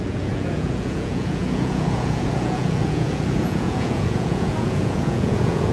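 Steady low engine rumble, like nearby motor traffic, slowly growing louder.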